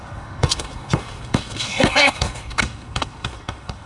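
A basketball dribbled hard and fast on concrete pavement: a quick, uneven run of sharp bounces starting a little over half a second in.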